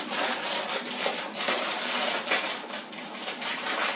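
Thin plastic packaging bags crinkling and rustling as they are crumpled and unwrapped by hand, a continuous dense crackle.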